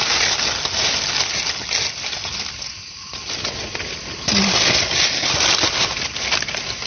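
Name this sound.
leaves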